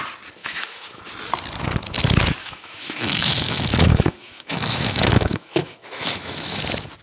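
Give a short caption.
Thin pages of a thick dictionary being flipped and riffled quickly by hand: an irregular run of papery swishes and flutters, some drawn out and some short and sharp, with brief pauses between.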